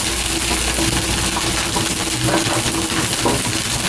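Rava dosa frying on a hot dosa tawa: steady sizzling of the oil poured around its edges, with a few faint crackles.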